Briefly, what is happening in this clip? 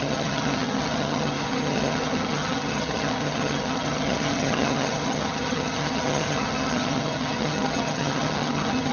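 Steady, unchanging mechanical hum and whine of jet airliner machinery on an airport apron, with several fixed tones over a low rumble.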